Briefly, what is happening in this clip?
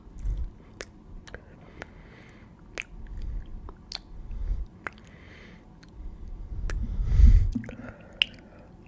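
Close-miked ASMR mouth sounds: wet mouth clicks and lip smacks, with several muffled low swells.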